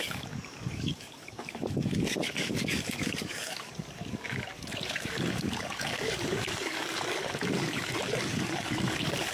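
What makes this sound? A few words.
water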